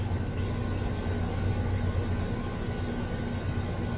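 A steady low mechanical hum, with a few faint steady tones above it and no distinct knocks or splashes.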